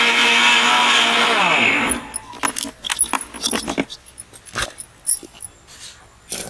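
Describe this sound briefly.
Electric mixer grinder's stainless-steel jar powdering granulated sugar.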